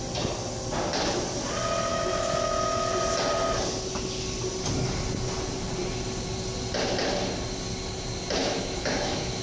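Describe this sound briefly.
CNC servo spinning reducing machine working a steel catalytic converter shell: a steady hum under repeated clanks and knocks of clamps and tooling.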